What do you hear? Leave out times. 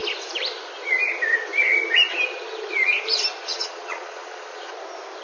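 A songbird singing.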